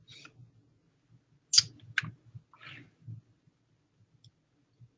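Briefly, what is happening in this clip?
A handful of faint, short clicks over near quiet.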